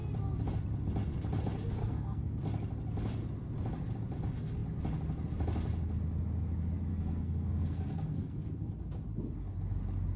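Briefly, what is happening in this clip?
City bus engine heard from inside the cabin while the bus drives along, a low drone that shifts in pitch as it speeds up and eases off. Frequent rattles and knocks from the cabin run through it.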